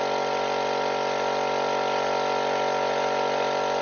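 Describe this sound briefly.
Proteco K-1100 1.1 kW oil-lubricated air compressor running steadily, its motor and pump filling the tank to about 8 bar.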